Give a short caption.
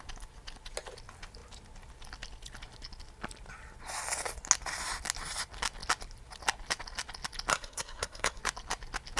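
A person eating spicy soft-tofu ramen and bibimbap.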